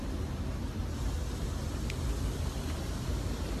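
Steady low rumble of a moving car heard from inside the cabin, road and engine noise with no other sound standing out, apart from a brief faint click about halfway through.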